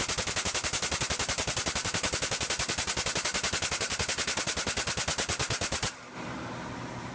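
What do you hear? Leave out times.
Air/hydraulic 20-ton bottle jack's air-driven pump running, a loud, rapid, even chattering with a strong hiss, as it drives the ram of a homemade press brake down to bend 3/8 by 3-inch steel flat bar to 90 degrees.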